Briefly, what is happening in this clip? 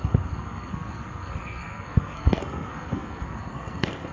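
Distant fireworks going off: several dull booms and pops at uneven intervals over a steady background hiss.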